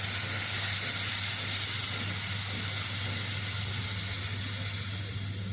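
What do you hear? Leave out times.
Water poured onto hot sautéed onion-and-spice masala in a clay pot.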